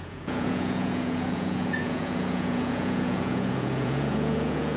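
Heavy truck engine and road noise, heard from inside the cab of a 2001 Peterbilt 379 with a Cat C15 diesel. It jumps sharply louder about half a second in, then holds steady, with a low engine hum that shifts pitch a few times.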